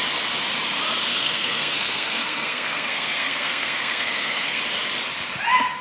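A steady high hiss with no speech over it. It fades slightly toward the end and cuts off just before the speech resumes.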